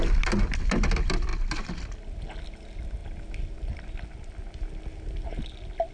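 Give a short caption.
Underwater water noise picked up through an action camera's housing.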